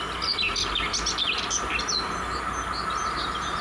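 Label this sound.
bird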